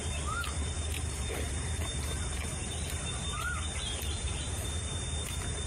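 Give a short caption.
Woodland ambience.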